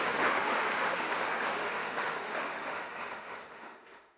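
Applause, a crowd clapping steadily, fading out and ending about four seconds in.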